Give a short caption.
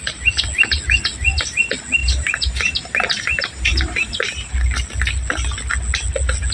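Birds chirping and calling.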